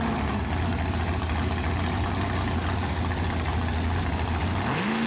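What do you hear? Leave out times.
Nitrous drag-race Ford Thunderbird's engine idling loud and lumpy.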